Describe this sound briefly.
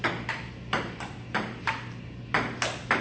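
Table tennis rally.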